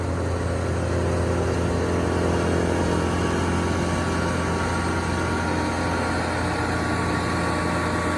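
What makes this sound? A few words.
wood chipper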